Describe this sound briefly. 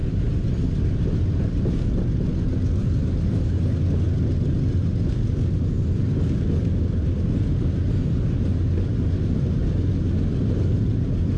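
Passenger train running on the rails, heard from an open coach window as a steady, loud low rumble of wheels and coach.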